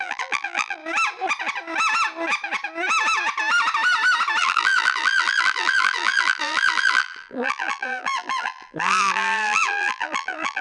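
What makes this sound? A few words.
goose call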